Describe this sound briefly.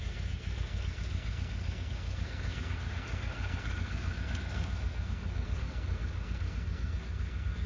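1967 Chevrolet Chevelle SS engine idling steadily.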